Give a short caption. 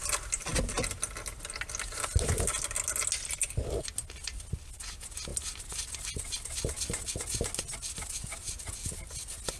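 Gear oil running out of a manual gearbox's fill hole and dripping into a drain pan.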